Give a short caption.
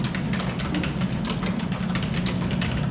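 Typing on a computer keyboard.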